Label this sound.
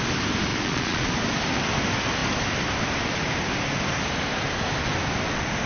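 stream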